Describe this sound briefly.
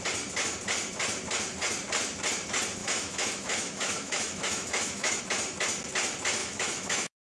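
A forced-air propane forge burner, fed by a hair-dryer blower, runs with a steady loud rush.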